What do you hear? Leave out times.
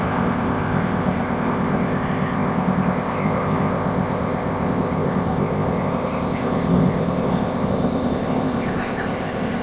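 Train cars rolling past on the track: a steady rolling rumble with a low hum, gradually growing louder.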